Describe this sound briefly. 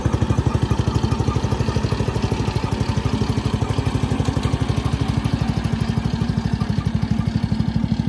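Small 7 HP petrol engine of a handmade mini tractor running steadily, with a fine, even rhythm.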